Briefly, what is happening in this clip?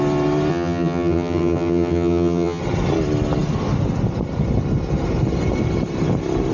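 Kawasaki Ninja 150RR's two-stroke single-cylinder engine under way, with a steady rush of wind.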